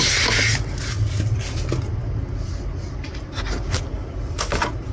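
Tissue wrapping paper rustling briefly as it is pulled out of the box, followed by a few light clicks and knocks of plastic parts being handled.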